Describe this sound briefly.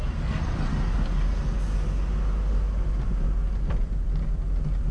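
Mitsubishi Lancer Box's 1.4-litre Orion 4G12 four-cylinder engine and road noise heard from inside the cabin while driving in town traffic: a steady, loud low rumble.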